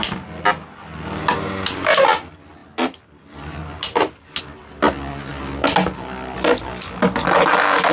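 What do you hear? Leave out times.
Two 3D-printed Beyblade spinning tops whirring and scraping across a plastic Beyblade stadium floor, clacking together in many sharp collisions.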